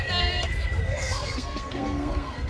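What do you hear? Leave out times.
Indistinct voices: several people talking at a distance, over a steady low rumble.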